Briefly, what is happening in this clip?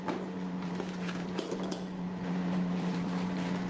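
Frozen fish fillets knocking into a steel bowl and plastic bags crinkling as they are emptied, a scattering of sharp knocks and rustles over a steady hum.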